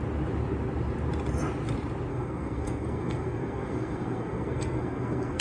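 Steady low background noise, with a few faint clicks in the second half as the luggage scale is handled.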